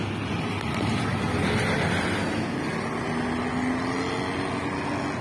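Cars passing on a road: engine and tyre noise swells, loudest about two seconds in, then a passing engine's hum climbs slightly in pitch before fading.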